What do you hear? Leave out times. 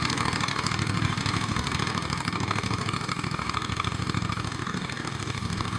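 25-horsepower Briggs & Stratton engine of a remote-controlled single-axle tractor running steadily, driving the hydraulic pump that powers its wheel motors as it moves a trailer.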